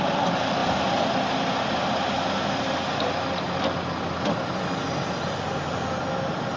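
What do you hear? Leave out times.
Tracked log loader's diesel engine running steadily under hydraulic load as the boom and grapple work.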